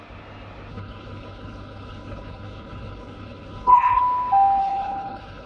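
Railway station PA attention chime: two notes about three and a half seconds in, the second lower than the first, each ringing and fading, the cue for a platform announcement. Underneath is a steady low rumble and hum of train and station noise.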